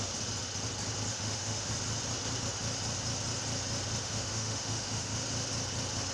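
Triumph Trident T160's three-cylinder engine ticking over at a steady idle. Its pilot air screw has been adjusted to cure a lean mixture that had made it cut out.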